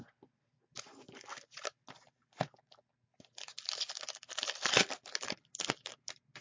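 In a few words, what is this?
card pack wrapper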